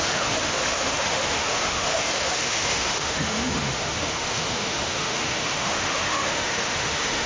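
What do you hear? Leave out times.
Small waves washing in over shallow water at the shoreline.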